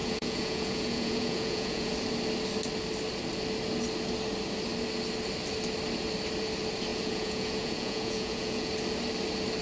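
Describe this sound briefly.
Steady cabin drone inside an Airbus A320neo taxiing: the engines at low taxi power and the cabin air conditioning, with a steady hum and a faint high whine.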